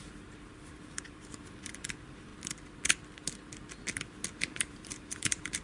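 Rake pick scraping and clicking over the pin tumblers of a brass padlock held under tension: light, quick clicks, sparse at first and coming more often from about one and a half seconds in. The lock is being raked open and has no security pins.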